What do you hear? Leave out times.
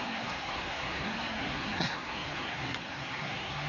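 Plastic action-camera mount parts being fitted onto a helmet chin mount.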